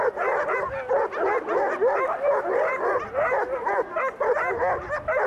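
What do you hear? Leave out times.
German shepherd whining and yipping excitedly, almost without a break, in the high arousal of protection bite work.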